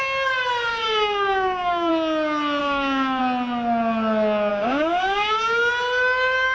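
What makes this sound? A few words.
siren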